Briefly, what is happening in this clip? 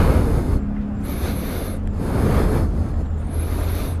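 Suzuki GSX-R1000 K8's inline-four engine running at low revs.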